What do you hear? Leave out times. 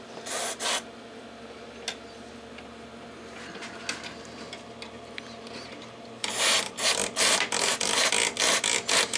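Rotary switches and potentiometers of a Tenma 72-320 oscilloscope being turned back and forth to work contact cleaner into their dirty contacts.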